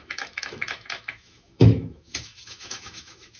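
Hands rubbing aftershave balm into freshly shaved skin and stubble. A quick run of small clicks comes first as the product is dispensed, and a single sharp thump about one and a half seconds in is the loudest sound.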